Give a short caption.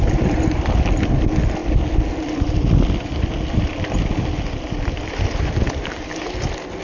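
Wind buffeting the microphone over the rumble and rattle of a mountain bike descending a rough dirt track.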